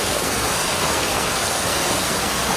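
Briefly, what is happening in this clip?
Waterfall and stream rushing over rocks: a steady, even rush of falling water.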